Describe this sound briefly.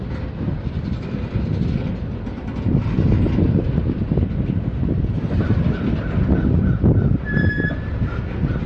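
Loaded ballast hopper cars of a rock train rolling past, with steady wheel rumble.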